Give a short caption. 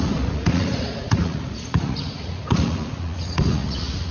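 A basketball being dribbled on a gym floor.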